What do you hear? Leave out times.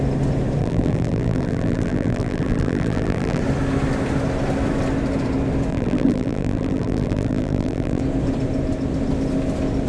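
Heavy camper van's engine running steadily on the road, with road noise: a continuous low hum that holds steady throughout.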